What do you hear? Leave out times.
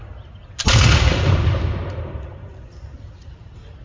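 Black-powder musket fire.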